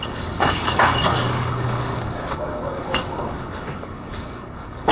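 Cans and glass tossed into a garbage truck's hopper: several short clinks and knocks, with a louder crash near the end.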